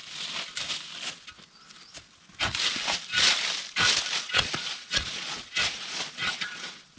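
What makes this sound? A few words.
branches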